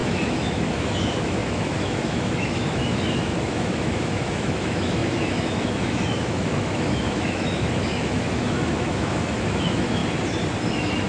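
Steady outdoor background noise with faint, brief calls from a flock of flamingos scattered through it.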